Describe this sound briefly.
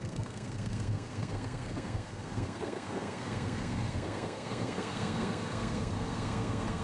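Motorcycle engines running in a steady drone, the pitch rising and falling now and then.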